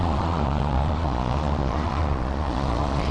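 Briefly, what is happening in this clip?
Strong wind blowing across the microphone of a camera on a moving bicycle: a steady, loud deep rushing, mixed with road traffic.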